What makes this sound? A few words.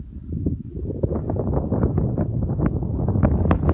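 wind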